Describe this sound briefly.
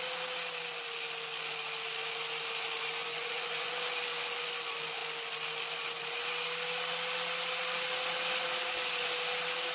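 Corded electric angle grinder running steadily, its disc held lightly against a hardened hot-glue patch in a plastic lawn tractor hood to grind the protruding blob level. A steady whine over the grinding noise, dipping slightly in pitch now and then as the disc loads against the plastic.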